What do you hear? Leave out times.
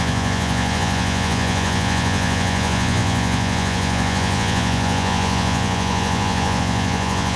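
2021 Honda Rubicon 520 DCT ATV's single-cylinder engine idling steadily, freshly started after an oil change.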